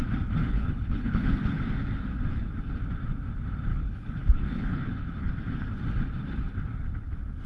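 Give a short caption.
Strong wind buffeting the microphone, a continuous gusty rumble with small peaks, over a steady mid-pitched whine.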